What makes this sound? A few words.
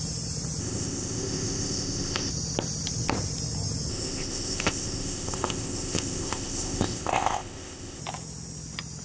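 mortar and pestle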